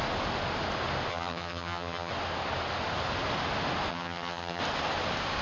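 Portable gas stove burner running under a frying pan of toasting burger buns, giving a steady rushing hiss with a low hum underneath.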